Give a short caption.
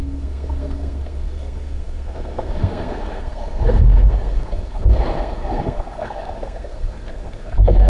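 Muffled sound of a camera underwater: water sloshing and gurgling around it, with irregular low thumps.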